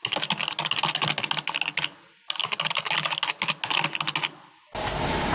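Rapid computer keyboard typing in two bursts of about two seconds each, then it stops. A steady room hum comes in near the end.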